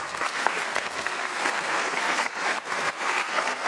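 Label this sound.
applause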